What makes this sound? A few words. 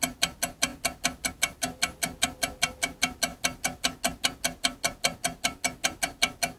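soundtrack pulse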